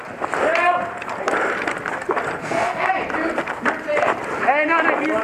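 Indistinct shouting and calling from several people, voices overlapping throughout.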